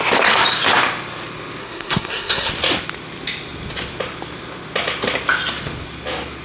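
Handling noises: two louder rustling scrapes about half a second and half a second in, then scattered light clicks and taps, over a low steady hum.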